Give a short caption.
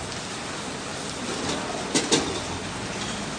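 Metal ladle and spatula clanking against a wok while stir-frying noodles.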